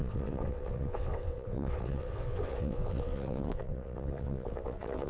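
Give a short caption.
Wind buffeting the microphone while riding a Onewheel over a rough dirt trail, with a steady high whine from the board's hub motor and scattered knocks and rattles from bumps in the ground.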